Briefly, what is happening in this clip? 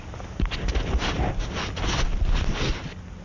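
Low water and hull noise around a kayak on open water.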